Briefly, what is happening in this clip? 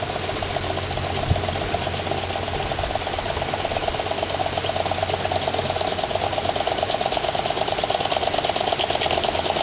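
Small gas-fired 16mm-scale live steam locomotive running on a garden railway.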